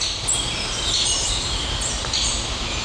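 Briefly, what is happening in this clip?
Several songbirds singing in woodland, with many overlapping short high chirps and trills over a steady low background noise.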